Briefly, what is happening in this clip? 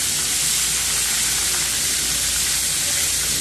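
Chicken pieces deep-frying in a large pan of hot oil: a steady, loud sizzle of bubbling oil.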